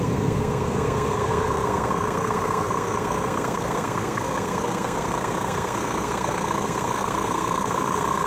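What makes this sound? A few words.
truck engine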